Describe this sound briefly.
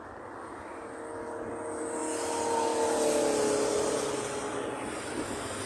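Highway traffic with steady wind and road noise.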